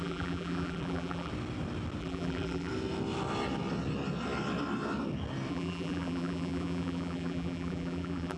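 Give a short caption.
Ducati 1098S L-twin engine pulling hard at speed.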